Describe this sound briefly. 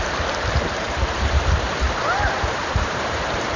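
Sea washing over a rocky shore and shingle, a steady hiss of surf.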